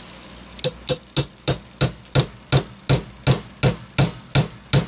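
Light, sharp tapping at an even pace of about three taps a second, starting about a second in: a screwdriver gently tapping the small cross pin out of an electric fan motor's steel shaft so the bearing can slide off.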